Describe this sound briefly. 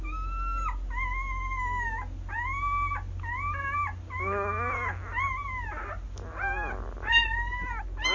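Six-day-old White Swiss Shepherd puppies squeaking and whimpering: many short, high cries that rise and fall, one after another, over a steady low hum.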